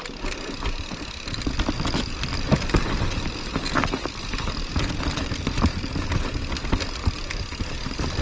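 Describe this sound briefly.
Mountain bike rolling down a steep dirt trail: steady tyre and drivetrain noise with frequent knocks and rattles as the bike goes over bumps.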